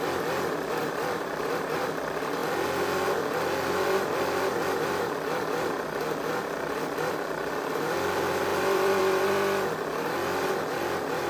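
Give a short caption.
Toyan FS-V800 four-stroke nitro V8 model engine running and being blipped by hand at the throttle linkage.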